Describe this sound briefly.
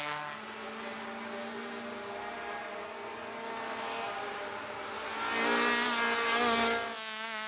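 Opel Kadett GSi race car's four-cylinder engine at full throttle, passing and accelerating away, its note rising through the gears.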